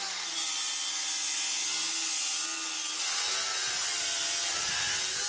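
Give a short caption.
Electric angle grinder spinning up and running free with a steady whine.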